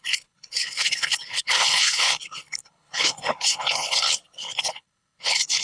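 Plastic packaging crinkling and rustling by hand in a few separate bursts, as a postal mailer bag and a clear inner plastic bag are unwrapped and pulled open.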